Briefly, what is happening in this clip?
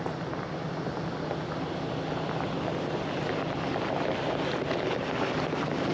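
A Jeep driving along a dirt forest trail.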